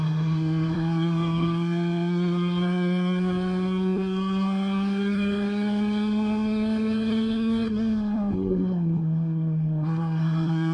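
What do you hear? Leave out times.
Engine of a Mazda race car heard from inside the car, running hard with its pitch climbing slowly along the straights. The pitch drops sharply and comes back a few times for the corners.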